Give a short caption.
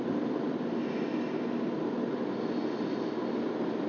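Steady road and engine noise heard inside a moving car's cabin.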